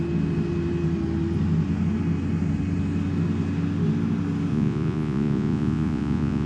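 Steady engine drone of a vehicle under way towing a hitched trailer, its low hum shifting slightly in pitch about one and a half seconds in.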